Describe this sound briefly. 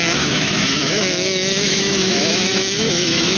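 Several motocross bikes racing past, their engines revving up and down through the gears with overlapping rising and falling pitches.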